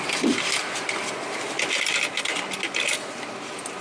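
Coins clinking as a hand rummages for change in a car's centre console: runs of quick light clicks, with one duller knock about half a second in.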